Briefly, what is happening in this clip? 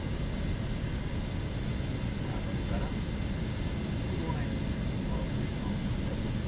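Steady cockpit noise of a Gulfstream G650 business jet in flight: a constant low rush of airflow over the flight deck with the engines' drone beneath, and faint voices mixed in.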